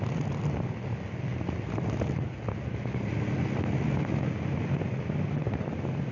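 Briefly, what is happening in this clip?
Small motorcycle engine running at a steady cruising pace, with wind rushing on the microphone.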